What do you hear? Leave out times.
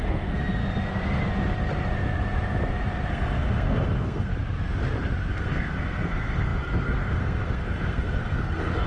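Motorcycle running at a steady cruising speed with road and wind rumble and a steady high whine.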